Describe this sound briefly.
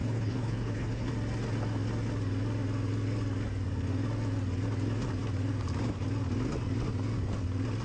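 Yamaha Ténéré 700's parallel-twin engine running steadily as the motorcycle rides a dirt trail.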